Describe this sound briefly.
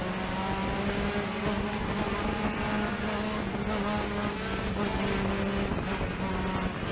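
Hornet-class dirt race car's engine running under way, heard from inside the cockpit, its pitch slowly rising and easing.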